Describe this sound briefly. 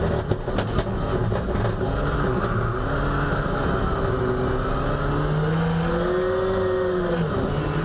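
Ford Sierra Cosworth rally car's turbocharged four-cylinder engine heard from inside the cockpit at racing pace, its note rising and falling repeatedly through gear changes and braking.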